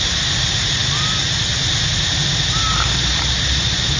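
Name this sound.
insects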